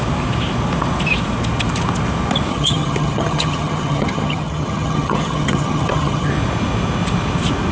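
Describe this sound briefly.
Tennis ball sharply struck by rackets and bouncing on the court, irregular hard knocks over a steady background hiss.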